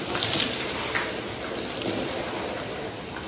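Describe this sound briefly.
Vacuum cleaner running with its floor tool worked over a coarse doormat, picking up scattered debris: hard bits click and crackle up the wand irregularly over the steady suction noise, a light crunch.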